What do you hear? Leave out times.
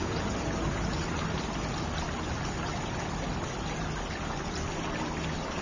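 Tiered stone garden fountain, water trickling steadily down its stacked bowls.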